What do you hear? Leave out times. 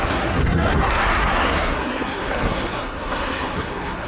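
Wind buffeting the microphone over sea water lapping on shore rocks.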